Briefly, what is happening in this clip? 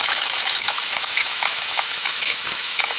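A hand Phillips screwdriver turns small screws into a plastic car-stereo dash-kit bracket, amid scattered sharp clicks and taps of plastic parts being handled.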